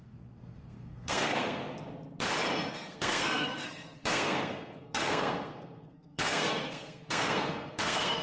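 Eight handgun shots fired about a second apart, each ringing on with a long echo off the concrete walls of an indoor range.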